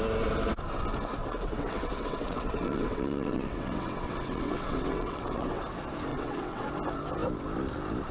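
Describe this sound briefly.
Dirt bike riding: a motorcycle's drive note rising and falling in pitch with the throttle, over heavy wind rumble on the microphone.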